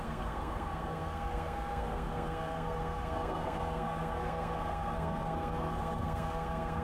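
Running sound inside a JNR 475 series express-type EMU motor car, heard from its deck: the MT54 DC traction motors and 19:80 gear mesh give several steady whining tones over a constant rumble of wheels on rail, with the train at an even speed.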